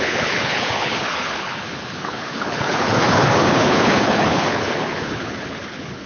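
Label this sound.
ocean waves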